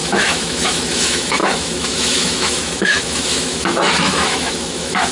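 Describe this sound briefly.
Ground beef sizzling in a frying pan while a spatula stirs and pushes it around, with irregular scraping ticks of the spatula against the pan.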